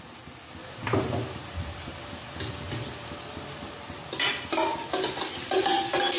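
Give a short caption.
Stainless-steel utensils clanking against a steel kadai as thick boiled toor dal is tipped and scraped out of a steel container into the pan.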